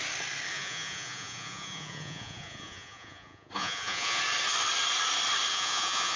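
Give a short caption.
Maktec circular saw running free without cutting.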